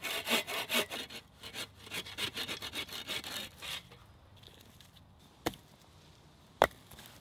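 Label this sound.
saw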